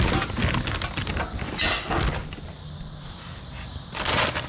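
Clear plastic bag crinkling and rustling as a boxed cast-aluminium oil pan is handled and lifted out of its cardboard box, with one sharp knock about two seconds in. It goes quieter for a moment, then crinkles again near the end.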